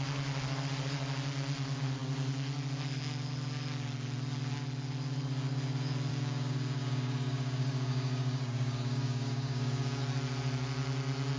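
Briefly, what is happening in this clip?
Hexacopter drone's motors and propellers humming steadily as it flies, the pitch shifting slightly now and then as it manoeuvres.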